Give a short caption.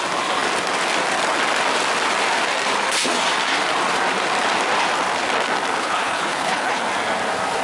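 Steady downpour of rain falling on the shelter overhead.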